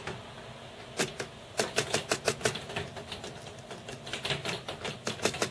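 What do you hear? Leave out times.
Rapid tapping on the controller chips of a Commodore Amiga A500 keyboard.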